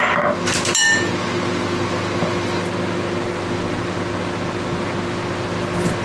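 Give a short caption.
A kitchen knife tapping and scraping on a wooden chopping board.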